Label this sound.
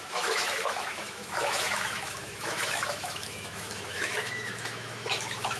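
water splashing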